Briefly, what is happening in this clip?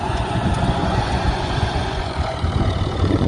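Off-road 4x4's engine revving up and down, trying to drive a vehicle that is dug into the mud and won't roll.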